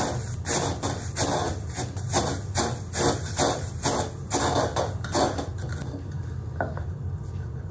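Wooden pestle grinding Red Berries Special K flakes in a wooden mortar, a gritty rubbing and crunching in rhythmic strokes about twice a second, crushing the cereal to powder. The grinding stops about two-thirds of the way through.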